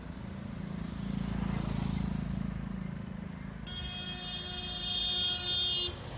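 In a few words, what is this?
road traffic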